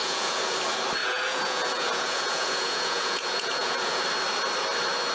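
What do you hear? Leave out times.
Plastic parts clattering as the filter is fitted into the top of a bagless upright vacuum's canister.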